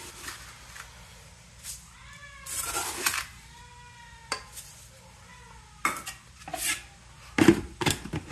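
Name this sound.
sugar scoop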